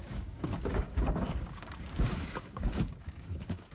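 Road vehicle crash: a rapid string of sharp impacts with breaking, shattering glass.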